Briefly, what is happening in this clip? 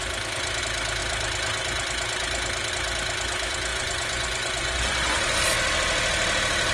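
Honda Acty's small three-cylinder engine idling steadily during an air-conditioning refrigerant charge.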